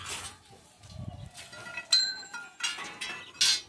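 Steel railing pipes clinking and knocking as they are handled. About halfway through, one sharp metal clink rings on briefly, and there is another loud knock near the end.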